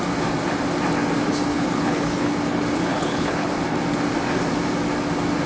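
Steady room noise: a soft even hiss with a constant low hum, and a few faint ticks.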